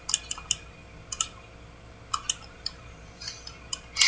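Sharp clicks from operating a computer at a desk, about a dozen, several in quick pairs, with a brief rustle about three and a half seconds in.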